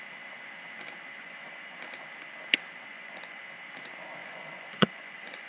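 Two sharp computer mouse clicks, one a little under two and a half seconds in and one about four and a half seconds in, with a few fainter ticks, over near-silent room tone.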